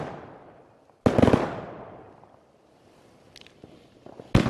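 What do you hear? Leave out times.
Fireworks display: aerial fireworks bursting in a rapid, nearly continuous run of bangs, each echoing away.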